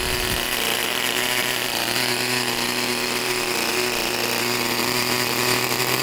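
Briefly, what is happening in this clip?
Small glow-fuel model engine of a 1980 GMP Cricket RC helicopter, started with a hand-held electric starter.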